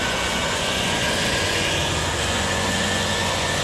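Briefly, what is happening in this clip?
Truck engine running steadily.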